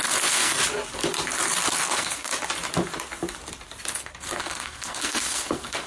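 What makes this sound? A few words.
paper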